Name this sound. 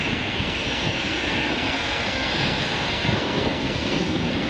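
jet engine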